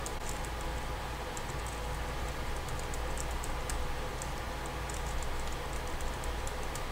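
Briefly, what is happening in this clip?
Computer keyboard being typed on: faint, irregular runs of key clicks, heard over a low steady hum.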